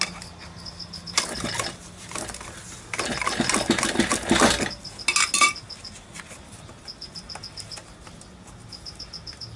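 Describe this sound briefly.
Metal tools clinking and scraping on a scooter engine's casing as it is dismantled.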